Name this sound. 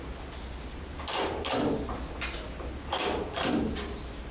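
bottle jack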